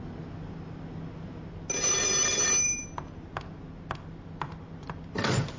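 Vintage black rotary desk telephone's bell ringing once for about a second, an incoming call. A few light knocks follow, then a short clatter near the end as the handset is picked up.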